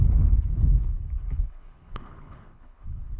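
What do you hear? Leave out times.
Typing on a computer keyboard: quick runs of keystrokes in two bursts.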